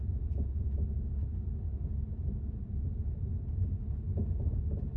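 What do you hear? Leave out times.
Class 197 diesel multiple unit heard from inside the carriage while running: a steady low rumble of engine and wheels on the rails.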